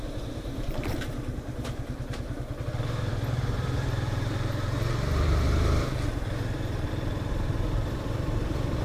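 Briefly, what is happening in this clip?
Motorcycle engine running while riding on a road, with steady road noise.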